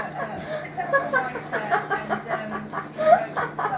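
Alaskan Malamutes vocalizing at each other: a quick, unbroken run of short yowling, warbling calls that bend up and down in pitch.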